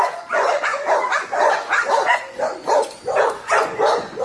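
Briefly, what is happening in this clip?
Dogs barking without pause in shelter kennels, many barks packed closely together: the frantic barking of dogs confined to kennel runs.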